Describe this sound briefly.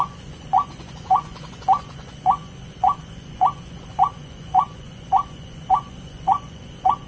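White-breasted waterhen (ruak-ruak) call played from a Bluetooth speaker as a trapping lure.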